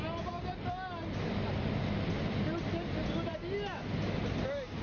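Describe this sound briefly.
Steady drone of a skydiving jump plane's engine and rushing air inside the cabin, with people talking loudly over it.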